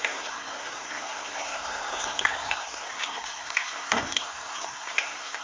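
Plantain slices deep-frying in hot oil: a steady sizzle with scattered small pops and crackles. One duller knock comes a little after four seconds in.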